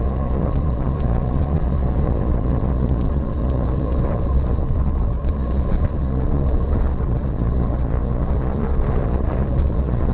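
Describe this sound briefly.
Loud, steady wind rumble buffeting the microphone of a camera moving at speed, with no break or change.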